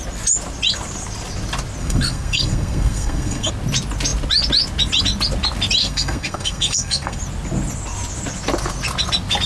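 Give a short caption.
Small aviary birds, finches and canaries, chirping and calling with short high notes throughout, along with wing flapping.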